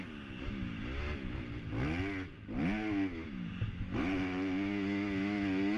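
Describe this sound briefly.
Motocross bike engine revving up and falling back again and again as the throttle is worked through corners and over jumps on a sand track.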